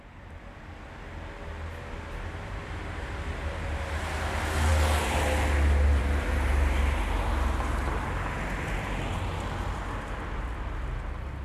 Ehinger Tor - Ehinger Tor (bus station)
Bus station in the heart of ulm. there are a few people and traffik noise. Busses and suburban trains arrive and depart.